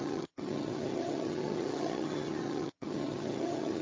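Street sound from a phone recording: a motor vehicle engine running steadily, with faint voices. The audio drops out completely twice, briefly.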